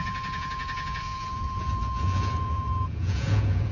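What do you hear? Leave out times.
Chevy Silverado truck engine being started with a newly fitted starter.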